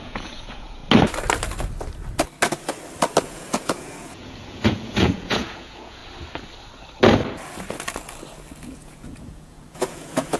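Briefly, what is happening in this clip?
Skateboard on concrete.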